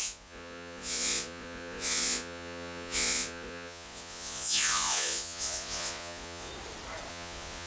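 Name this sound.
spray can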